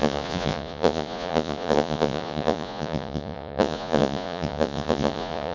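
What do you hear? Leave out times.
Professional firework display.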